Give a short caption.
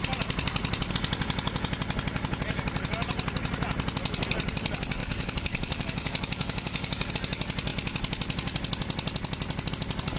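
Boat engine running steadily with a rapid, even knocking.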